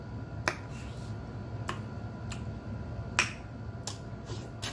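Wet mouth smacks and clicks of someone eating and chewing close to the microphone: about six short, sharp clicks, the loudest about three and a half seconds in.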